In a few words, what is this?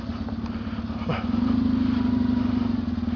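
motorcycle engine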